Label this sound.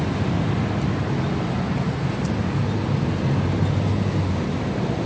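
engine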